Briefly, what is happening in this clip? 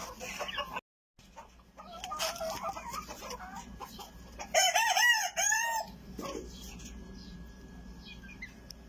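Cochin bantam chickens clucking.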